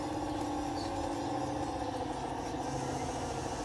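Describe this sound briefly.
Radio-controlled model Cat D11 bulldozer driving forward on its tracks.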